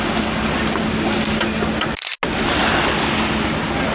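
Wind blowing over the microphone at the seashore, an even rushing noise with a steady low hum under it and a few faint clicks. The sound cuts out for a moment about two seconds in.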